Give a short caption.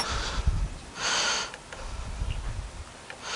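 Between screws: three short hissy noises while the next screw is set against a Western Red Cedar table leg.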